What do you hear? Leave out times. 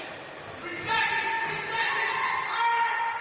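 Basketball game sounds in a large gym: a ball dribbled on a hardwood floor, with players and spectators shouting at intervals, all echoing in the hall.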